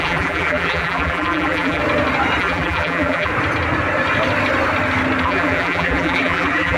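Steady road noise from a vehicle driving along a city street: engine and tyre rumble.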